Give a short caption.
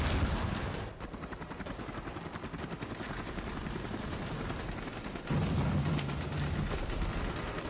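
Rapid automatic machine-gun fire in long sustained bursts, edited together.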